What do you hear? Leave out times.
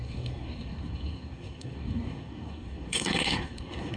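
Small clicks of a circuit board and screwdriver being handled and fitted inside a battery-charger case.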